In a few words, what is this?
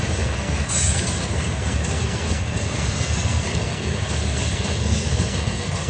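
freight train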